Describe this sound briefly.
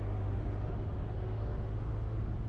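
Motorbike riding along a road: steady wind rush on the GoPro's microphone over the bike's running engine.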